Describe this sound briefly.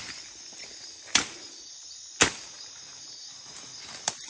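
Machete chopping into a fallen tree trunk.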